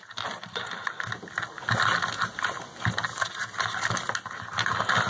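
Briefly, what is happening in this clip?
Small plastic parts and wires of a homemade RC car chassis being handled by hand: irregular clicks, taps and rustling.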